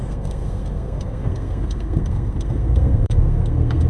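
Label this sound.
car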